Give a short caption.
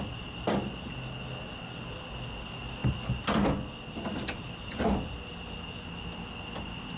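Scattered clicks and knocks of hands working on a boat's fuel hose and fittings, at irregular intervals, over a steady high-pitched whine.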